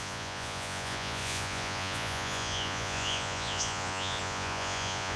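Outdoor ambience: a steady background hiss with small birds chirping now and then in short, high calls. One brief tick about three and a half seconds in.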